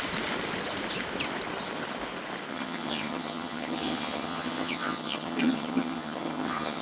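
A pot boiling over on a gas hob: a steady hiss of bubbling foam that slowly fades, with small ticks throughout, a sharp knock about five seconds in and a click near the end.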